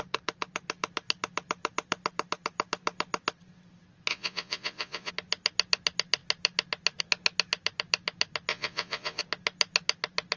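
Rapid, even tapping, about six light clicks a second, as a flat tool knocks against a small plastic powder pot to shake pigment powder out onto paper. The tapping stops briefly a little after three seconds in, then resumes.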